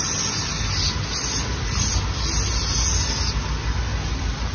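Aerosol spray-paint can spraying in four bursts separated by brief breaks, the hiss stopping about three and a half seconds in.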